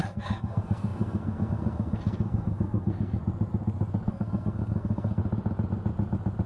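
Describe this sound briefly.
Yamaha Y15ZR motorcycle, a single-cylinder underbone, idling at a standstill with a steady, even pulsing beat.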